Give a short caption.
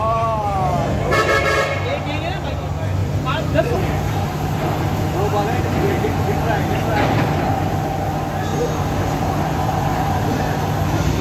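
Indistinct voices over a steady low hum.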